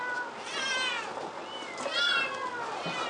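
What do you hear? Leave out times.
Kittens meowing over and over, about six short high-pitched meows that rise and fall, with a few light clicks and rattles from the wire pen they are climbing.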